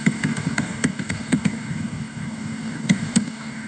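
Computer keyboard typing: a quick, irregular run of key clicks as an IP address is entered, over a steady low hum.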